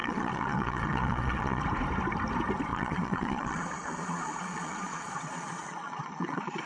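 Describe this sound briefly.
Scuba diver breathing through a regulator underwater, heard through a camera housing: long rumbling spells of exhaled bubbles alternating with a high hiss of inhalation, about four breaths.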